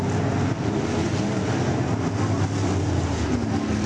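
Several IMCA Modified race cars' V8 engines running together on a dirt oval, their pitches overlapping and rising and falling as the cars circle.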